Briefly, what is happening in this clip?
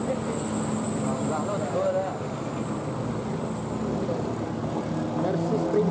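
Heavy traffic on a steep mountain road: truck and van engines running and pulling uphill.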